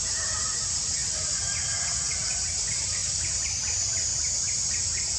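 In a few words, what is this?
insects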